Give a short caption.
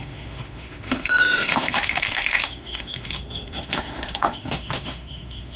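Metal clicking and clinking from a motorcycle open exhaust pipe being put back together during a repack.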